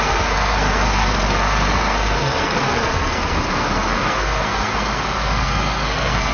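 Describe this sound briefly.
John Deere 7710's six-cylinder diesel engine running steadily as a continuous rumble, while the hitched Amazone UX 3200 Special sprayer's boom is folded hydraulically.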